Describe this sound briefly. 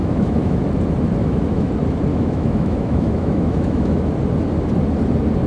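Steady roar of an Airbus A320's jet engines and rushing airflow heard from inside the cabin, the aircraft climbing after takeoff.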